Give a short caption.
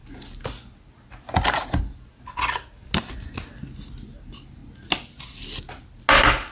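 A trading card being slid into a clear plastic sleeve and holder.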